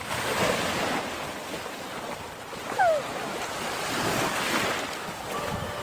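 Sea waves washing in the shallows with wind buffeting the microphone, and water splashing as people wade and bathe. A brief high squeal falls in pitch about three seconds in.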